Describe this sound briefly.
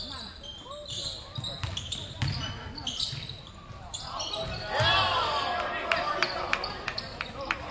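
Basketball dribbled on a hardwood gym floor during live play, the bounces echoing in the large gym, with players and spectators calling out and talking throughout.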